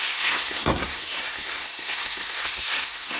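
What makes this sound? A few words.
frying pan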